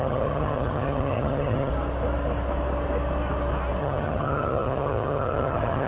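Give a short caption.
John Deere 450J LGP crawler dozer's diesel engine running steadily under load as it pushes dirt, its note rising and falling with the throttle.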